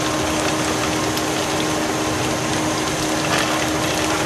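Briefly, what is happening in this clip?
Pakoras deep-frying in hot oil in a kadai, a steady sizzle with small crackles, over a steady low hum.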